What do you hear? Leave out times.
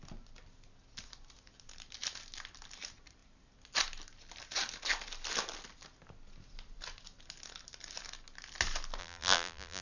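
Foil trading-card pack wrappers being torn open and crinkled by hand, in a string of short rustles.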